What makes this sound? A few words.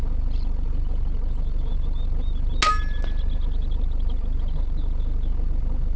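air rifle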